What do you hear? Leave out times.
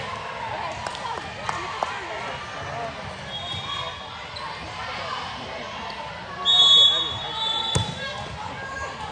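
Youth volleyball game in a gym: girls' voices calling and chattering over scattered ball hits and thuds on the court.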